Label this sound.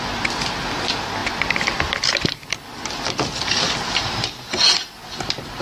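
baking tray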